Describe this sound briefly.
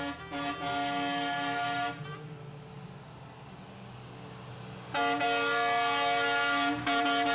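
Truck air horns sounding in several long, loud blasts as semi-tractors drive past, with diesel engines running underneath.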